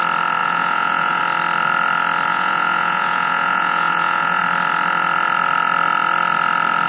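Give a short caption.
Compressed-air paint spray gun hissing while spraying.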